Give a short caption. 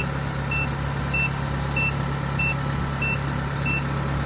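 Kubota DC68G Harvest King combine harvester's diesel engine running steadily.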